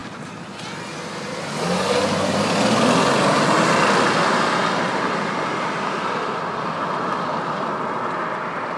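A car passes close by and drives off: engine and tyre noise swell about one and a half seconds in, peak, then fade slowly as it pulls away.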